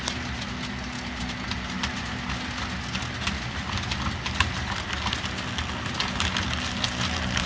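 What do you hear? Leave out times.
Model railroad freight train rolling past, its wheels clicking steadily over the rail joints and crossing track.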